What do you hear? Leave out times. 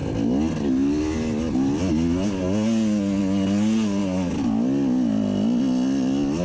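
KTM 250 EXC TPI two-stroke dirt bike engine under constant on-off throttle, its pitch rising and falling continually.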